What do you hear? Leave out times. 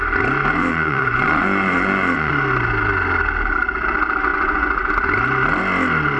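Motorcycle engine heard from the handlebars while riding a gravel road: a steady running drone whose pitch rises and falls again in several bursts as the throttle is opened and closed.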